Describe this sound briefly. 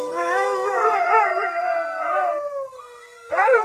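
Alaskan Malamute howling along with two children who howl with him.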